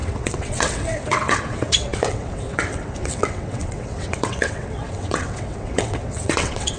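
Pickleball rally: hard paddles hitting the plastic ball, about a dozen sharp pops at uneven intervals of half a second to a second.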